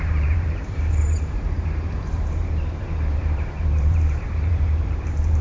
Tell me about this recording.
Early morning, few birds passing by.